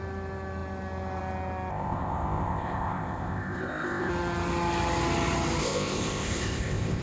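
Aerial snorkel fire truck's engine drones as the truck drives close past, growing louder to a peak about five and a half seconds in. Its pitch sinks slowly, and a rush of engine and road noise comes as it passes nearest.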